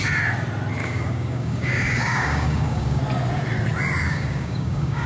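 A crow cawing several times, a second or two between calls, over a low steady hum.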